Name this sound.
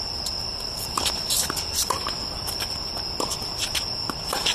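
tennis ball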